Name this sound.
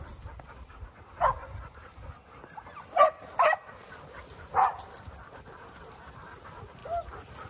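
dog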